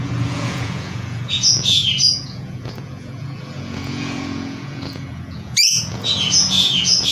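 Blue masked lovebird chirping in shrill bursts: a short burst about one and a half seconds in, then a sharp, loud call about five and a half seconds in followed by a quick run of chirps. A steady low hum runs underneath.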